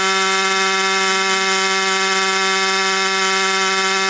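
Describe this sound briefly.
Vaclife VL738 portable tire inflator's compressor running steadily as it inflates a car tire.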